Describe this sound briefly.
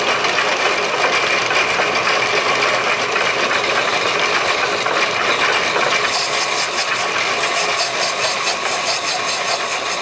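Metal lathe running steadily, turning a cast brass piston blank, with a constant whine and a fine rapid rattle.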